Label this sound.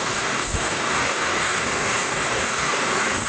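drilling rig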